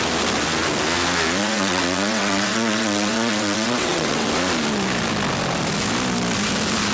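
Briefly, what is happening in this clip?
Motocross bike engine heard from on the bike, revving up and down again and again as the rider accelerates, shifts and backs off through the track's straights and corners, over a constant rushing noise.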